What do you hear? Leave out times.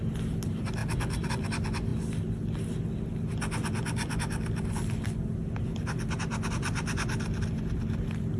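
A scratch-off lottery ticket's latex coating being scraped off with a handheld scratcher, in quick runs of rapid strokes separated by short pauses. A low, steady hum runs underneath.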